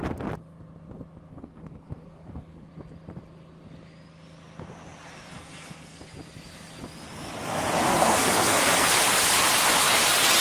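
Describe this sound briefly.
Jet engine noise on an aircraft carrier flight deck.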